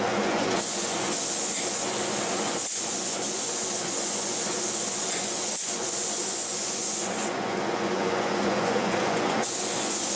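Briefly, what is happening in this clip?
Spray gun hissing steadily as finish is sprayed, over a steady motor hum from the air supply.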